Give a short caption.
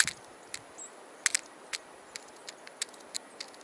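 A varied tit picking seeds from a small metal tin.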